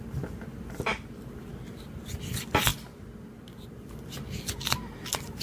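A cleaning rod with a dry cotton patch being worked through a revolver's cylinder chambers: scattered scrapes and light clicks of the rod against the cylinder, with rustling of the patch and towel.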